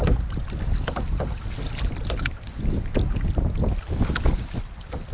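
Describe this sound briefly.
Wind buffeting the microphone at sea, a steady low rumble, with scattered small clicks and knocks over it.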